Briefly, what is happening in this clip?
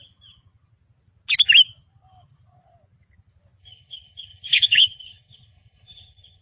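Sooty-headed bulbul calling.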